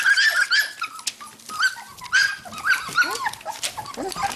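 Standard poodle puppies whining and yipping: a quick string of short, high squeals, about five a second in the first second, then more scattered.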